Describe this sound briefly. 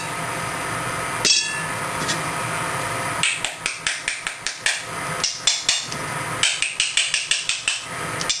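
A claw hammer taps a ceramic Pentium CPU held in the hand, in quick runs of sharp, light knocks with short pauses between runs.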